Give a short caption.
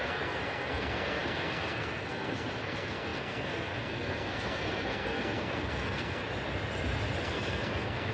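Container wagons of a long freight train rolling past: a steady rumble of steel wheels on rail, with scattered light clicks as wheels pass over rail joints.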